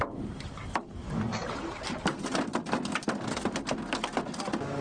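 Rapid run of knocks and taps on an aluminium boat as a freshly gigged flounder and the gig shaft are worked into the fish hatch. A steady motor hum starts near the end.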